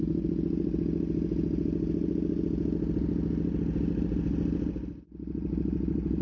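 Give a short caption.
Ducati Panigale V2's 955 cc Superquadro V-twin idling steadily through a full titanium Vandemon exhaust, warming up after a cold start.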